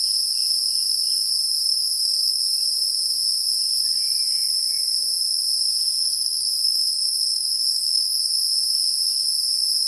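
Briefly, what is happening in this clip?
Insects trilling in a steady, continuous, high-pitched chorus, cricket-like.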